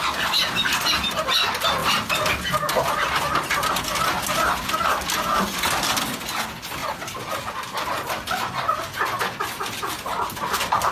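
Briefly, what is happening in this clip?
Caged chukar partridges calling.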